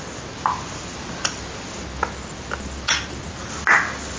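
A toddler clicking her tongue about six times at uneven intervals, imitating a clock's tick-tock; the two clicks near the end are the loudest.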